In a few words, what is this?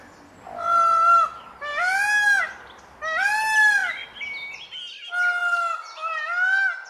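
peacock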